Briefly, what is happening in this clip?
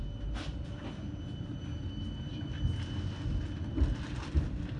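Vityaz-M 71-931M tram running along the track, heard from the driver's cab: a steady low rumble with a thin, steady high whine over it and a few short knocks.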